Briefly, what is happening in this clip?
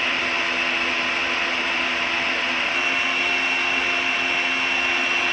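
Steady hum and hiss with a thin high whine; nothing else happens.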